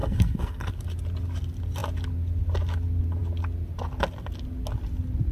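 Footsteps crunching and scuffing on dry, stony ground, in an uneven series of crunches over a steady low hum.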